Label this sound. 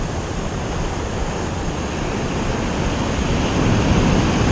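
surf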